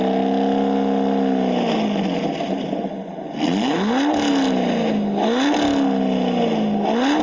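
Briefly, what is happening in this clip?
A car engine revving.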